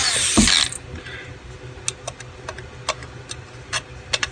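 Hand-held rotary tool that has just cut into a thin aluminium bottle, running free and winding down with a falling whine in the first second. After that come scattered light clicks and ticks as the cut-out piece of aluminium is worked loose from the bottle.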